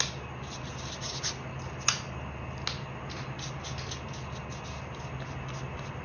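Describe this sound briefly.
Paintbrush stroking and dabbing on watercolour paper.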